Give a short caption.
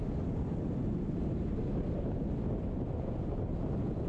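Steady wind noise on a helmet-mounted camera's microphone from a motorcycle at road speed, a dense low rumble with the engine barely standing out beneath it.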